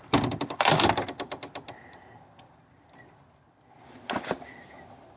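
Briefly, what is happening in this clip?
Glass door being handled and opened.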